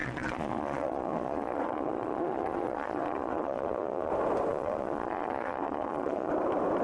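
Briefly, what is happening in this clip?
Skateboard wheels rolling on asphalt street, a steady gritty rolling rumble.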